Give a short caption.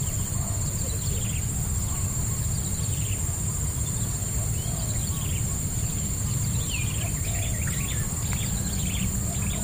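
Steady high-pitched insect drone with many short bird chirps scattered through it, over a low steady rumble.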